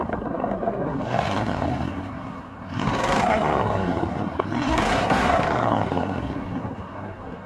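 1976 Chevrolet C10 pickup's engine running with the hood up, blipped once lightly and then revved up and back down twice, each rev a rising then falling pitch. The sound cuts off suddenly near the end.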